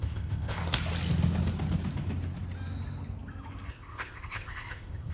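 Kookaburra calls over the steady low hum of a running robotic pool cleaner, the calls coming in short bursts in the second half. About half a second in there is a sharp hit followed by a short hiss.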